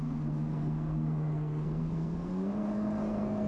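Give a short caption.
Jet ski engine running under way, its pitch falling and rising as the throttle changes.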